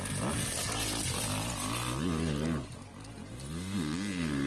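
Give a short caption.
Enduro motorcycle engine revving up and down over and over as the rider works the throttle.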